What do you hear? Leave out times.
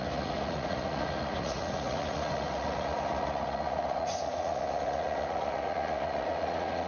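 Class 67 diesel-electric locomotive's EMD two-stroke V12 engine running as the locomotive rolls past close by, a steady, unbroken drone.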